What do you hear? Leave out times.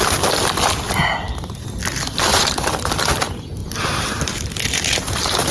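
A clump of snowdrop bulbs being handled and shaken.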